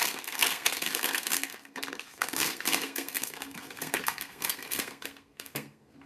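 Foil blind-box bag being handled, torn open and crinkled by hand: a dense crackly rustle that comes in three stretches with short pauses between.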